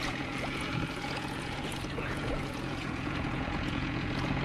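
Water lapping and trickling against the side of a fishing boat, with a low steady hum underneath and a few light knocks.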